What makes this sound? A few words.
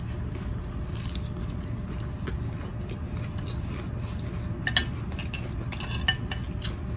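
cutlery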